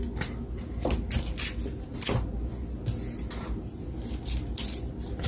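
A comic book being lifted off a display stand and handled: soft paper and plastic rustling with a few light clicks and taps, the sharpest about a second in and just after two seconds.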